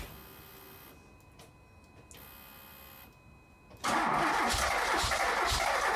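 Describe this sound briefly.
DeLorean DMC-12's 2.85-litre PRV V6 on its first start attempt after restoration.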